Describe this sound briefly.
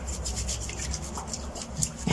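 Wet hands rubbing together with crushed dock leaves over a sink, with irregular small splashes and drips of water.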